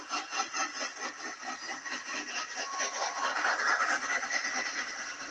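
Model steam train passing on its track: a rhythmic beat of about three or four a second fades over the first two seconds into a steady rolling rumble as the passenger cars go by, played back through a TV speaker.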